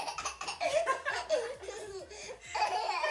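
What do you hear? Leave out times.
A baby laughing, a run of high-pitched giggles.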